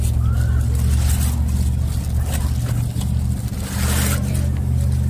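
A steady low motor hum, like an engine running at idle, that dips briefly a little before three and a half seconds in.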